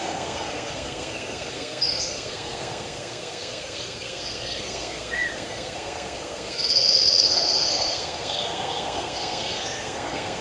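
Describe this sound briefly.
Steady outdoor background hiss with a bird calling several times in short, repeated phrases.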